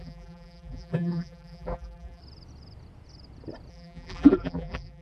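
A person drinking water from a plastic bottle: a swallowing sound about a second in, then a cluster of gulps and plastic bottle crackles just after four seconds, the loudest moment. A high chirping repeats steadily in the background.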